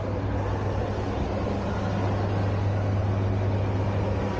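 Shopping-mall interior ambience: a steady low hum under a constant wash of background noise.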